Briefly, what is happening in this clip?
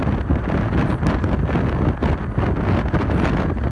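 Loud wind rushing over the microphone and road noise from a car driving at motorway speed with a window open.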